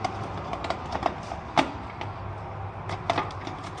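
Irregular metal clicks and light knocks from hands working on metal fittings under a coal forge, setting up the forge blower's air connection, with the loudest knock just under one and a half seconds in.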